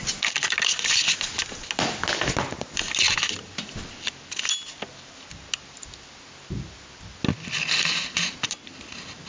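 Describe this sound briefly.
Close handling noise as a person shifts about in a cramped space under a bed, holding a camera: rustling clothes, crinkling and many sharp clicks and knocks.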